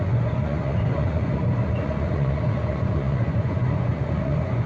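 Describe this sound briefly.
Steady low drone of a heavy-lift ship's cargo crane machinery running during a lift, with a faint steady whine above it.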